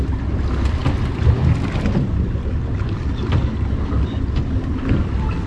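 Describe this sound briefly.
Steady low rumble of a small fishing boat at sea, with scattered light clicks and knocks from fishing tackle being handled.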